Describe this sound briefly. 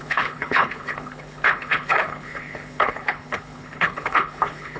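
Plastic housing of an extension-cord reel box being handled and fitted together, giving many irregular plastic clicks and knocks. A steady low hum runs underneath.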